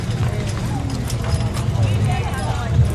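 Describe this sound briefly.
A draft horse's hooves clip-clopping on asphalt at a walk as it pulls a carriage past. People talk in the background over a steady low hum.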